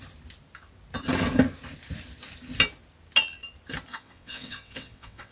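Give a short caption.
Metal scoop clinking and scraping against the brick stove around its firebox, with wood chips and shavings rustling as they are handled. The sound comes as irregular sharp clinks and several longer scraping, rustling stretches.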